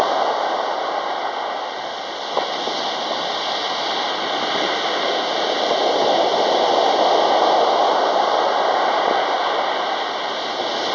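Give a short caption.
Sea waves breaking and washing up a pebble beach.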